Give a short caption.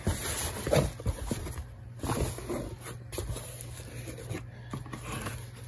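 Cardboard shipping box being opened by hand: irregular scraping and rustling of the flaps, with short knocks.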